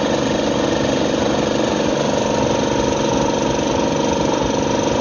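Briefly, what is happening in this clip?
1988 Champion oilless air compressor running steadily, a continuous machine hum with a few constant tones.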